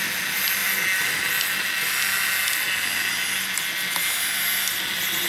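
Small desktop 3D printer running a print: a steady mechanical whir with a high whine from its stepper motors as the print head and bed move, over the hiss of its cooling fan.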